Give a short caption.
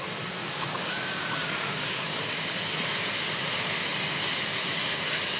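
Dutch NS electric passenger train passing at speed.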